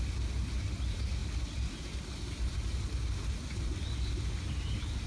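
Steady outdoor ambience: a low rumble and an even high hiss, with a few faint bird chirps.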